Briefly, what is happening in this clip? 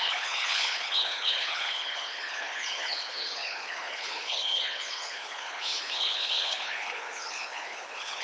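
Small birds chirping in the surrounding trees: many short, high chirps and brief whistles overlapping, over a faint steady background hiss.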